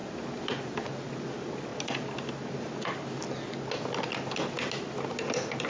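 Small sharp clicks of a metal crochet hook and plastic latch needles on an Addi Express knitting machine as a dropped stitch is latched up. A few spaced clicks come first, then a quicker irregular run from about four seconds in.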